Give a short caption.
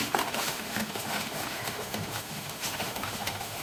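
A utensil stirring thick cornmeal batter in a bowl: a fast, irregular run of clicks and scrapes against the bowl.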